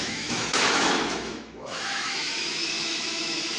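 Small battery-powered robot's electric drive motors whirring as it runs over a plywood ramp and drops onto the tile floor. There is a loud clatter about half a second in, then a steady motor whine as it drives on.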